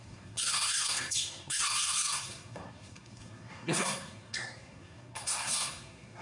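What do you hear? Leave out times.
Squeaky yellow rubber duck toy squeaking as a baby monkey presses and steps on it. There are four squeaks, the first two the longest and loudest.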